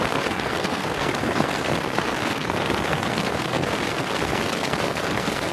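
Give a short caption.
Wind rushing over the microphone of a camera mounted on a motorbike at road speed, a steady roar with the bike's engine and tyre noise blended underneath.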